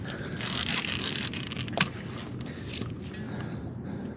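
Casting reel's gears and drag clicking under the pull of a hooked sturgeon, in uneven bursts, with one sharp click about two seconds in.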